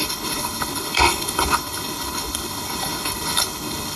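A spoon stirring chicken pieces in a thick marinade in a ceramic bowl: soft squishing, with a few sharp clicks of the spoon against the bowl, the loudest about a second in.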